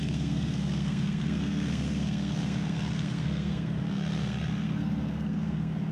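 Nine-cylinder Pratt & Whitney R-1340 radial engine of a North American SNJ (Navy T-6 Texan) trainer running steadily at taxiing power, loud and even, with a rapid pulsing beat.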